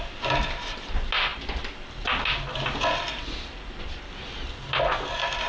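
Chef's knife slicing through dry-salted pork fat (salo) and knocking on an end-grain wooden cutting board: several separate short cuts and taps with pauses between them.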